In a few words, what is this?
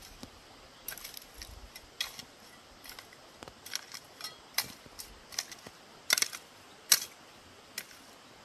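hoe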